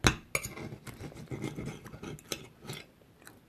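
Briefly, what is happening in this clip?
Knife and fork scraping and clicking on a plate while cutting food.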